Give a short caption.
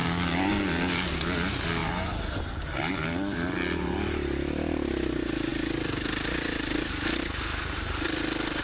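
KTM SX-F Factory Edition's four-stroke single-cylinder engine being ridden hard, its pitch rising and falling over and over as the throttle is opened and closed.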